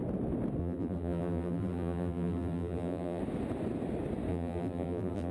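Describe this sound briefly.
Steady rush of airflow buffeting the camera microphone during paraglider flight: a dense, even low rumble.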